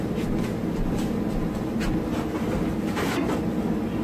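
A pan's rim being wiped clean: faint brief handling and wiping noises, with a louder brushing sound about three seconds in, over a steady low hum.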